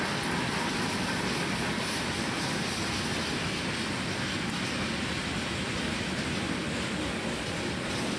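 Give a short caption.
Freight cars of a long train rolling past: a steady noise of steel wheels on the rails, with faint clicking as the wheels cross the rail joints.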